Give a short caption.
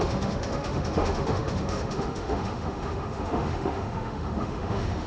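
Vintage 570-series Hiroshima Electric Railway tram running, heard from inside the car: a steady rumble with scattered clicks from the rails.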